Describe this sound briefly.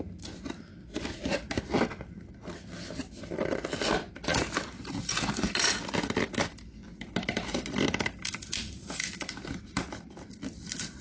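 Cardboard packaging handled by hand: a black box insert slid, flexed and pulled apart, giving irregular scrapes and rustles with scattered sharp clicks.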